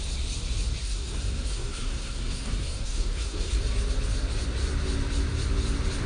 楊梅市富岡里, Taoyuan County - Abandoned factory
in theAbandoned factory, Birdsong sound, Cicadas sound, Traffic Sound, Far from the Trains traveling through